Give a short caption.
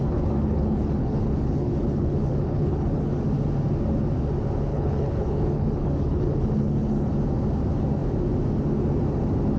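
Single-engine light aircraft's piston engine and propeller droning steadily, heard inside the cockpit.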